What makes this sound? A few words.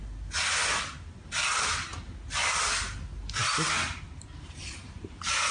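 hand tool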